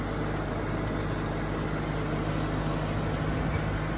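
Tractor engine running steadily at an even speed, heard from the driver's seat.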